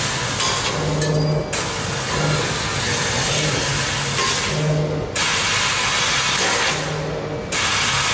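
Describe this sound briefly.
Fiber laser tube cutter's assist gas hissing from the cutting nozzle.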